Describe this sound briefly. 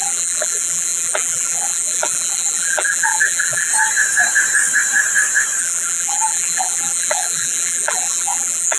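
Small knife clicking against a wooden cutting board as garlic and shallots are sliced, sharp taps at irregular intervals. Underneath is a steady high chirring of night insects.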